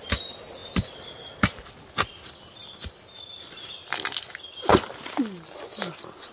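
A blade chopping into the base of a giant bamboo shoot: several sharp strokes about half a second to a second apart, then one much louder crack about five seconds in, followed by a couple of short falling creaks.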